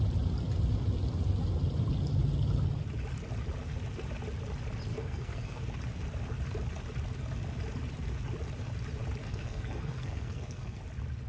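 Steady trickle and splash of water from a garden pool's fountain, an even, unbroken running sound that changes slightly and grows a little quieter about two and a half seconds in.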